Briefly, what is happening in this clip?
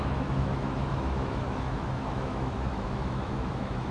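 Steady low rumble of a running vehicle.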